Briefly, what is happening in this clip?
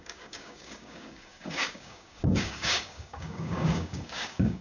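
Hand woodworking on a wooden table frame.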